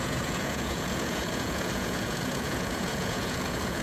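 Steady, even background noise with a low hum, unchanging and with no distinct strokes or knocks.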